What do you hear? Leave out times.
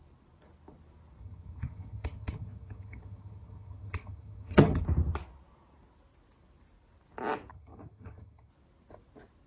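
Wooden pencil creaking and cracking under the stiletto heel of a leather boot, in a few scattered crunches.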